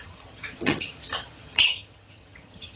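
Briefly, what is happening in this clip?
Eating sounds: irregular short wet smacks and clicks of mouths chewing soft steamed rice cakes, along with fingers pulling the sticky cakes apart.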